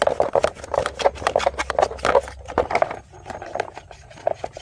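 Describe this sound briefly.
A stiff brush scrubbing the ribbed plastic pulsator of a washing machine in quick, rapid strokes, after a few scattered knocks of plastic parts being handled.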